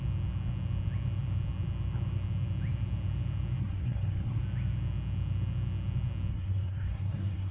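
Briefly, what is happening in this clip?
Steady low rumble on an outdoor live-cam's audio.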